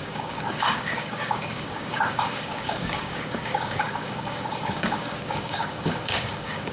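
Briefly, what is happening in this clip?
Rough collie shuffling and turning on a sheet laid over a tiled floor.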